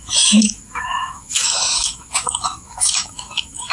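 Mie ayam chicken noodles slurped and chewed up close: a few hissing slurps in the first two seconds, then wet chewing with short, sharp smacking clicks.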